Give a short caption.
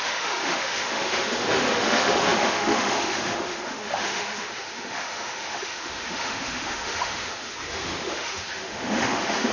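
Wind rushing over the microphone together with sea waves washing against the rocks, a steady noise that swells and eases.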